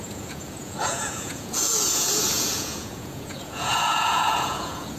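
A person breathing out audibly: a faint breath about half a second in, then two strong exhales about two seconds apart, each starting sharply and fading away over about a second.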